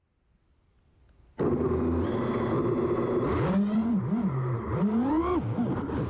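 FPV racing quadcopter's brushless motors (BrotherHobby R5 2450kv spinning Gemfan Flash 5149 props) whining as the quad flies, the pitch swooping up and down with each throttle punch. The sound cuts in suddenly about one and a half seconds in, after near quiet.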